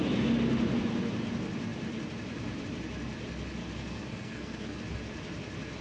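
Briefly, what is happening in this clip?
Detroit Diesel 8V71 naturally aspirated two-stroke V8 in a 1974 Pierce fire truck, running just after a cold start.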